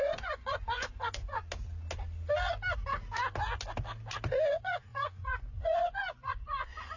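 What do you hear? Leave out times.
People laughing hard inside a car: repeated short bursts of snickering and giggling with breathy gasps between, over a steady low rumble.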